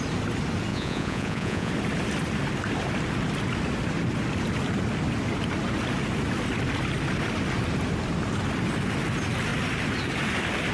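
Small waves lapping and washing on a sandy shore, with a couple of slightly louder washes in the second half, over a low rumble of wind on the microphone.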